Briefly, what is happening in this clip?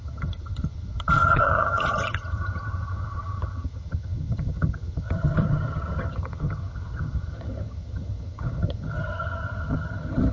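A band-powered speargun firing underwater.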